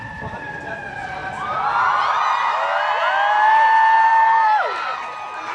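Emergency vehicle siren on the street: several gliding tones rise about one and a half seconds in, hold high, then drop away about four and a half seconds in.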